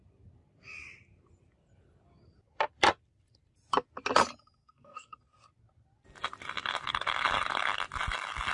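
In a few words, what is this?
arc welder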